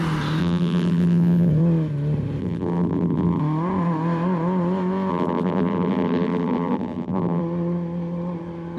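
Peugeot 205 rally car's engine at high revs on a rally stage. The engine note drops sharply about three seconds in, climbs steadily for several seconds, then drops again about seven seconds in as the revs fall.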